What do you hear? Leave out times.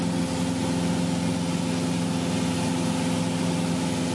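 Light aircraft's engine and propeller droning steadily in flight, heard from inside the cabin.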